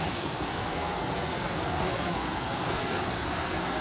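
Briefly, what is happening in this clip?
Water gushing from a fire hydrant knocked off by a vehicle, shooting high into the air and raining down on wet pavement.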